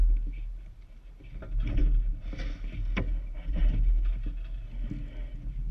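Knocks, clunks and scrapes of two people climbing aboard and moving about in a small sailboat's hull at the dock, over a heavy low rumble that swells in several surges, with one sharp knock about three seconds in.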